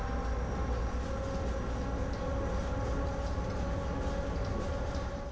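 Automated airport people-mover train running, heard from inside the car: a steady rumble with a few steady whining tones over it. The sound cuts off suddenly just before the end.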